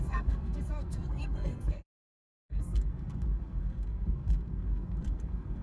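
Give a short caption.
Steady low rumble of road and engine noise inside a car's cabin at freeway speed, with faint voices now and then.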